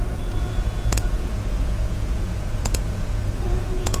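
Computer mouse buttons clicking: three or four single sharp clicks spaced a second or two apart, over a steady low hum.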